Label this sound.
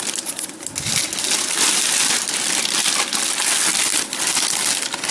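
plastic bag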